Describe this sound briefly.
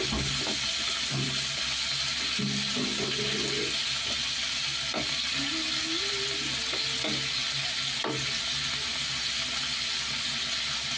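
Chicken pieces frying in oil in a pan, browning with a steady sizzling hiss. Now and then a metal spatula clicks and scrapes against the pan as the pieces are stirred.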